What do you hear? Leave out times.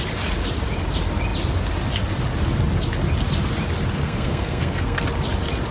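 Small birds chirping.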